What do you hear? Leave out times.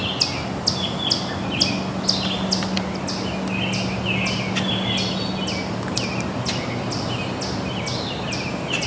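Outdoor summer ambience.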